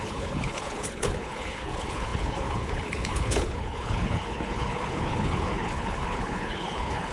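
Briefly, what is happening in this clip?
Mountain bike rolling over cobblestones.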